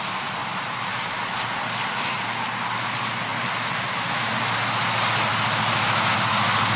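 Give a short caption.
BMW X6 M50d's straight-six diesel running as the SUV wades through a shallow stream, with water rushing and splashing around the wheels.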